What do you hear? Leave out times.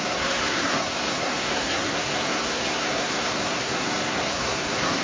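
CNC vertical machining center milling the bore of a metal casting under flood coolant: a steady hiss of cutting and coolant spray over the running spindle, with faint steady tones.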